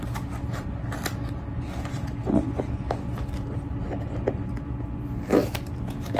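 Small cardboard product box being handled and opened by hand: scattered light clicks, taps and rustles of cardboard and packaging, a few slightly louder than the rest.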